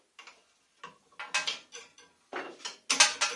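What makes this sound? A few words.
scroll saw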